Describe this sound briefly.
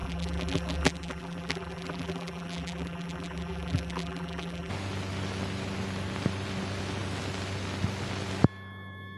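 Steady hiss and low hum of an old film soundtrack carrying no recorded sound, with scattered clicks and pops from wear on the film.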